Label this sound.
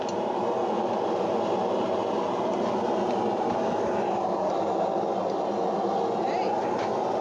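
hammer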